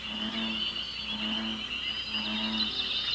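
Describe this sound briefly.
Natural ambience.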